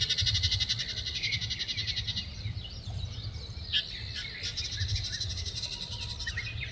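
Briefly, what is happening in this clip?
Summer woodland chorus: small birds chirping in short calls over a steady high insect hum, with louder insect buzzing swelling and fading several times. A low rumble runs underneath.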